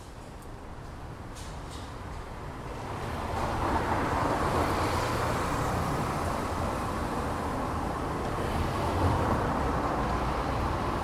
Av. Wallace Simonsen - Nova Petrópolis, São Bernardo do Campo - SP, 09771-210, Brasil - Av. Wallace Simonsen, 435 - English School
This was recorded in front of a small building which exist a restaurant at the first floor and an English school at the second one. It was recorded by a Tascam DR-05 placed on the floor of a busy avenue.